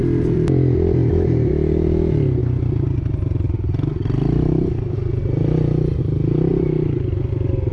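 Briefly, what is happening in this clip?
Dirt bike engine running as the bike is ridden along a paved road, its pitch rising and falling several times as it speeds up and eases off.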